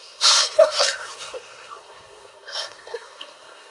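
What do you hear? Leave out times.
Stifled laughter from people holding a mouthful of water.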